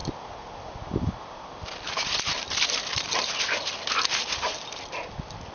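German shorthaired pointer puppy giving one short whine about a second in, then its paws scuffling and crunching in snow as it pounces and play-bows.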